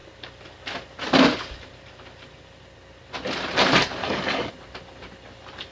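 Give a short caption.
Things being handled and put away on a shelf: a few short knocks.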